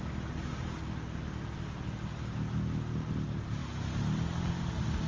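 Quad (ATV) engine running hard under throttle as the machine churns through deep mud and water, with the sound getting a little louder from about three and a half seconds in.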